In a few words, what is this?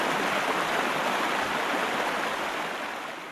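river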